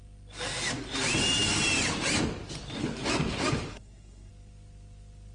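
Cordless drill-driver driving the connecting screws that join two kitchen base cabinets. One main run of about a second with a steady motor whine is followed by a few short spurts, and it stops about four seconds in.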